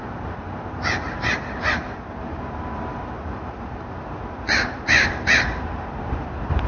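A crow cawing: three harsh caws about a second in, then another three just before the five-second mark.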